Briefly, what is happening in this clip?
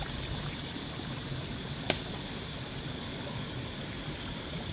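Steady rush of running stream water.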